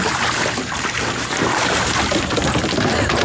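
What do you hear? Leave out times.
Water splashing and sloshing in a plastic kiddie pool as a dog wades and paws through it.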